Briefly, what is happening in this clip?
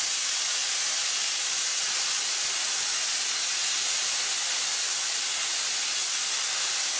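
Plasma cutter cutting 1/8-inch steel plate: a loud, steady hiss of air and arc.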